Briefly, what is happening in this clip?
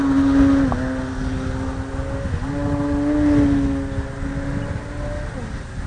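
Skywing 55-inch Edge RC aerobatic plane's motor and propeller running as a steady buzzing tone.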